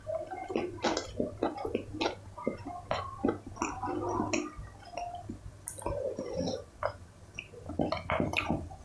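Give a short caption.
Close-miked chewing of Chinese bhel, crispy fried noodles eaten by hand, with many irregular sharp crackles and short mouth sounds.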